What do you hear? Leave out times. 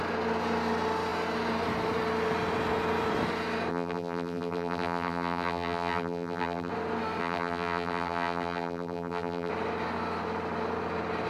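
Farm diesel engine running steadily, with a sharp knock and a few clicks early.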